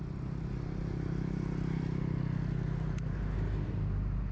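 A motor vehicle's engine running close by with a steady hum, its upper tones fading after about two and a half seconds.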